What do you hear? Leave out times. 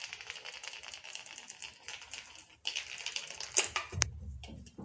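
A kitten chasing a small plastic ball across a hard terrazzo floor.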